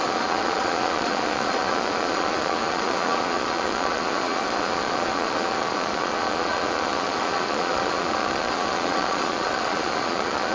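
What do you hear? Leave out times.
Fire engines running their pumps, a loud steady mechanical drone with a few steady whining tones and no breaks.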